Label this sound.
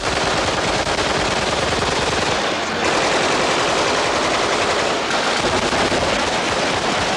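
gunfire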